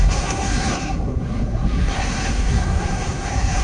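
Eachine Racer 130 mini racing quadcopter's 4000kv brushless motors whining in flight, the pitch sagging about a second in and climbing again about two seconds in as the throttle changes. The whine carries the frame buzz that the pilot hears as vibration in the frame. Wind rumbles on the microphone.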